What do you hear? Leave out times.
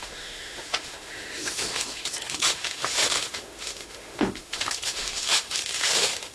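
A trading card pack's wrapper crinkling and tearing as it is ripped open and the cards handled, in an irregular run of crackles.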